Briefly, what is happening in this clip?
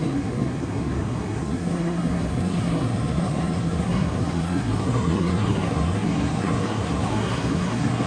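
Peterbilt 320 garbage truck's engine running at a steady low speed as the truck creeps closer, growing gradually louder.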